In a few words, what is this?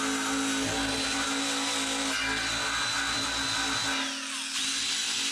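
drill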